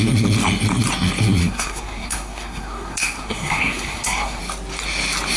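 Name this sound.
voice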